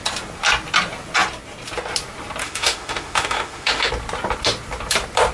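Small parts and screws being handled and fitted inside a plastic model ship hull: irregular sharp clicks and taps, the loudest about five seconds in.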